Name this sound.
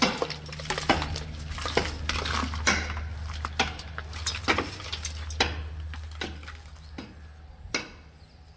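knocking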